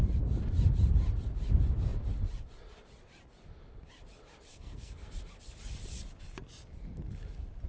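Wind buffeting the microphone: a low rumble, heaviest for the first two or three seconds and then dying down, with a few faint clicks.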